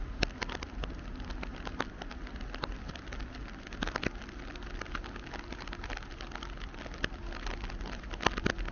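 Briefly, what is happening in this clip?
Rain pattering, with many irregular drops ticking close by over a steady low rumble, all played in reverse.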